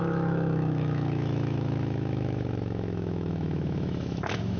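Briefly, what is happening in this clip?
2017 Harley-Davidson Road Glide Special's Milwaukee-Eight 107 V-twin running under way, heard close from the rider's seat.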